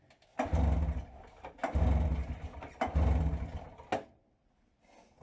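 Two-stroke twin engine of a 1990 Arctic Cat Jag snowmobile pull-started three times in a row: each hard pull on the recoil starter cranks the engine over for about a second, but it does not catch and keep running.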